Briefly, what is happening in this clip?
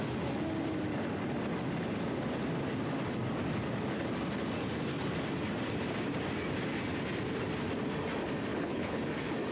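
Freight cars of a mixed freight train rolling past close by: a steady rumble and clatter of wheels on the rails.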